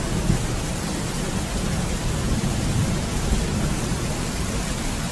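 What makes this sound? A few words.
thunderstorm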